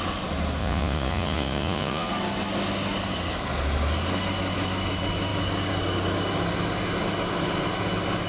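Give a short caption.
Wheel loader's diesel engine running under load as the machine works in sand, its note rising and easing with the throttle several times.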